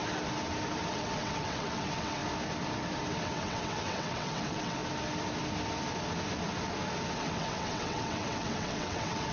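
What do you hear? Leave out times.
Steady cabin noise of an Orion V transit bus cruising on a wet highway: a constant hiss of tyres on rain-soaked pavement over the drivetrain's drone, with a faint steady whine.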